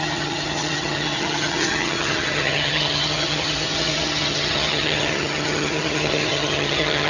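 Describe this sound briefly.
Kubota DC-70 combine harvester's diesel engine running steadily while its unloading auger runs, emptying the grain tank into a truck.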